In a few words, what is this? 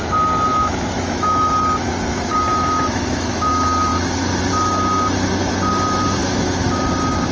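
bulldozer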